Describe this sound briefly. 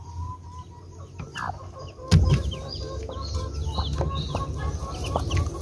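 Newly hatched Rhode Island Red chicks peeping in short repeated calls, with a mother hen clucking softly.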